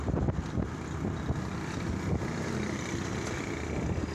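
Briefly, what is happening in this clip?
Steady low engine hum and road noise from inside a moving vehicle driving across a bridge.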